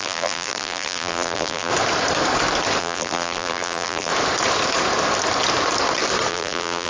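Steady rain pattering on a camping tarp, with many small drop taps scattered through it.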